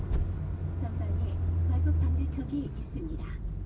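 Low engine and road drone inside the cabin of a Chevrolet Aveo 1.6 hatchback, dropping away a little past halfway as the car brakes hard, with a short thump near the start.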